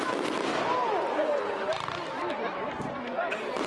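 Aerial fireworks bursting overhead: several sharp bangs and crackles, with the chatter of a watching crowd running underneath.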